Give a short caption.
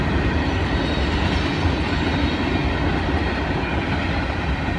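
Freight cars of a passing CSX mixed freight train rolling by on steel wheels and rails: a steady rumble that slowly grows a little quieter.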